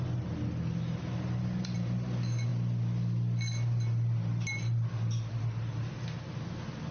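A steady low hum throughout, with about five light, ringing clinks in the middle: a metal spoon knocking against a glass soup bowl.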